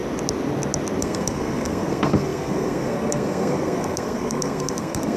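Light, irregular ticks of a stylus tip tapping on a tablet's glass screen during handwriting, over faint steady hiss.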